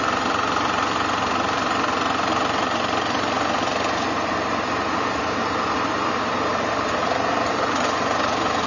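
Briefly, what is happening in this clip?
Super 8 film projector running: a steady mechanical whirr and fast, even rattle of the film transport at a constant level.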